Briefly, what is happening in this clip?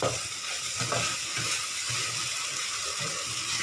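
Okra with pounded anchovies and chillies sizzling in a nonstick wok, stirred with a spatula that scrapes and knocks against the pan: a steady sizzle with scattered knocks.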